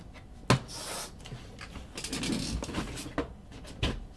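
Trading cards being handled quietly: two sharp taps, about a second in and near the end, with soft rubbing and rustling between them.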